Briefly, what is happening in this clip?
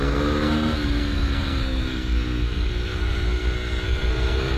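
Honda CRF250L's single-cylinder four-stroke engine under way, its pitch climbing and falling again and again as the throttle is opened and rolled off, with several sudden drops in pitch. A low rush of wind sits under the engine.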